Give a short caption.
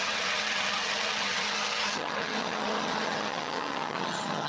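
Hovercraft engine and lift fan running at a steady speed with a loud rush of air.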